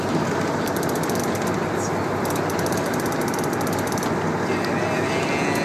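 Fishing reel clicking in quick runs as it is cranked, reeling in a hooked fish, over a steady background noise. There is a sharp knock right at the start.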